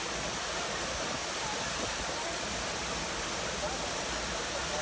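Steady rush of the FlowRider surf simulator's pumped sheet of water pouring up and over the ride surface, with a short thump near the end.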